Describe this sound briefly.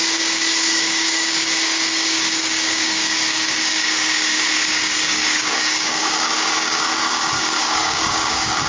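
Electric drill boring into a plastic skull prop.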